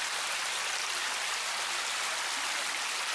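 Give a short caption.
Shallow stream running over stones.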